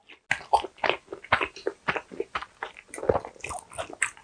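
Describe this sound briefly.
Close-miked chewing of a mouthful of large steamed dumpling, full of small wet mouth clicks.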